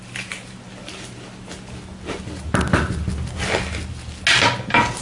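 A knife and gloved hands working a cut jackfruit in a bowl: faint scraping and rustling with a few short taps. The loudest is a sharp knock about four and a half seconds in.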